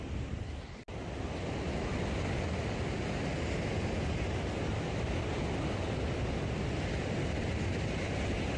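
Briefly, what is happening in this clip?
Surf breaking and washing up a sandy beach, a steady rush of waves, with wind buffeting the microphone.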